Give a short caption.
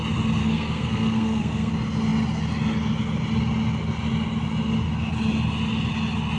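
New Holland TC5070 combine harvester running as it harvests barley.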